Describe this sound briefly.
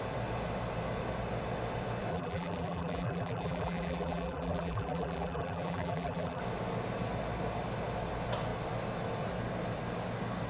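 Steady machine hum in a chocolate kitchen.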